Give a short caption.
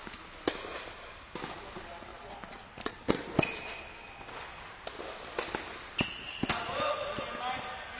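Tennis balls being struck by rackets and bouncing on a hard court during a rally, a string of sharp pops at irregular intervals with a slight echo, inside an indoor tennis dome.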